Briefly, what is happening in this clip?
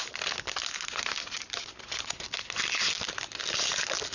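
Foil wrapper of a 2020 Panini Chronicles baseball card pack crinkling as it is handled and torn open.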